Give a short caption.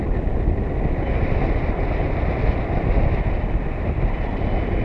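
Wind rushing over an action camera's microphone on a paraglider in flight: a loud, steady, buffeting rumble that swells and eases.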